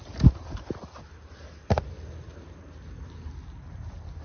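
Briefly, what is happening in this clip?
Insects chirring in a steady high-pitched drone.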